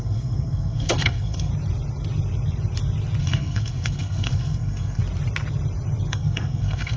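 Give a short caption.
Hands handling zip ties and loose fibre on a wreath board.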